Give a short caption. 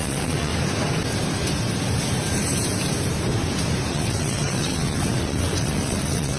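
Steady, dense clatter of broken glass cullet travelling on a running conveyor belt, with the factory machinery's noise underneath.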